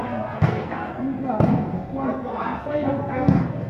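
A volleyball struck by players' hands during a rally: three sharp hits, the first two about a second apart and the third about two seconds later.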